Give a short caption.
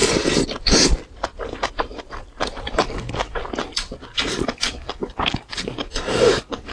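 Close-miked wet chewing and mouth smacking as noodles and meat from a spicy broth are eaten.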